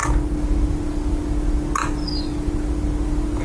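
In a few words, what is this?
computer mouse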